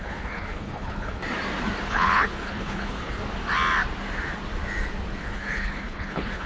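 Crows cawing: two loud harsh caws about a second and a half apart, with fainter caws from other crows around them.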